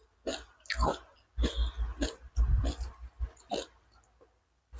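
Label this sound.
cucumber chewing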